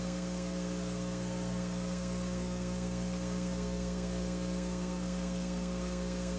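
Steady electrical mains hum, several low tones held at once over a faint hiss.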